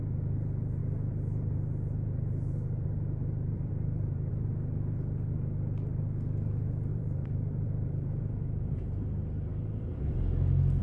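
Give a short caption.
Low, steady rumble inside a car waiting at a traffic light.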